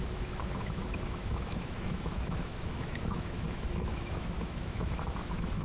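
Water lapping and sloshing against a small boat's hull right beside the microphone, with irregular soft knocks and splashes.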